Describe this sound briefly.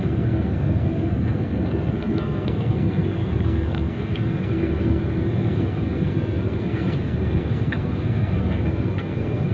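Airliner cabin noise on the ground before take-off.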